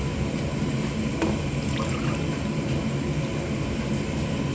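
Orange juice poured from a plastic bottle into a ceramic mug, faint against a steady low rumble, with a short knock near the end.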